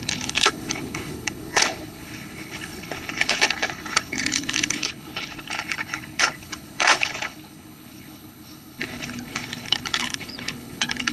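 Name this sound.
bamboo chopping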